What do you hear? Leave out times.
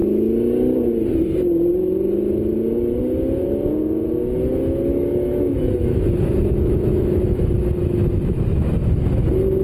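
Audi R8 engine through a Kreissieg aftermarket exhaust, pulling up through the gears.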